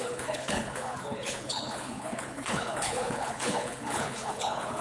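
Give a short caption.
Table tennis rally: a ball clicking off rubber-faced paddles and the table in a run of sharp, irregularly spaced clicks during forehand drive practice. Indistinct voices carry on underneath in the hall.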